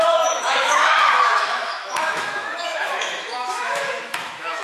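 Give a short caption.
Volleyball play in an echoing gym: several sharp slaps of the ball off players' arms and hands and off the hardwood floor, over a steady layer of players' voices calling out.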